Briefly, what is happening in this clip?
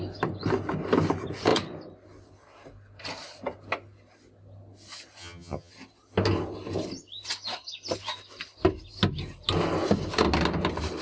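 Plastic detergent drawer and panels of a Whirlpool front-loading washing machine being handled: the drawer scraping as it slides out and in, with rubbing and clattering. There are two busy spells with a quieter stretch between them.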